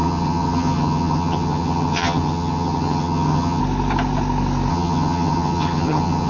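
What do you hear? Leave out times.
JCB 3DX backhoe loader's diesel engine running under working load as the backhoe digs soil, its note shifting a little as the hydraulics work.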